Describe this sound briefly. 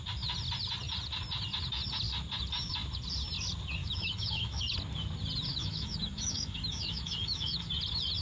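A brood of baby chicks peeping rapidly and continuously.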